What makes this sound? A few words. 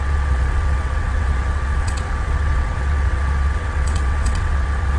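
computer mouse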